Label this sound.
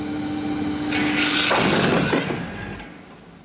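clock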